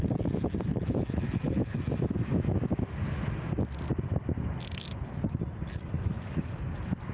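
Wind buffeting the phone's microphone: a loud, uneven low rumble.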